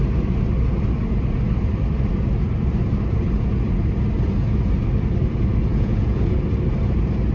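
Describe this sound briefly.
Steady road noise inside a car's cabin while cruising on a highway: an even low drone of tyres and engine with no breaks.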